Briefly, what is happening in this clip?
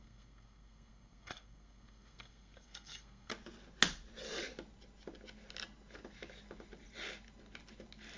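Plastic CD jewel case being handled and opened: small clicks.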